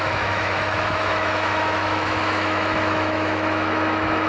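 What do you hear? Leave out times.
Steady engine noise carrying a whine that wavers slightly in pitch, growing gradually louder, with a few brief dips.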